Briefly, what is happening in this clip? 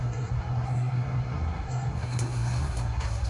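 Small hand tire pump being worked to inflate an e-bike's fat front tire, its strokes giving short squeaks and clicks at an irregular pace over a steady low hum.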